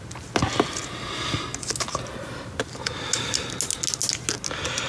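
Small red cutters snipping and working at a twisted plastic candy-style wrapper: scattered light clicks with some crinkling of the plastic, the clicks coming thicker in the second half.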